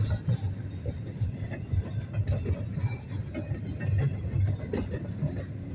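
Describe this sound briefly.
Double-stack freight train of well cars rolling past at speed: a steady low rumble of wheels on rail, with irregular clanks and knocks from the cars and trucks.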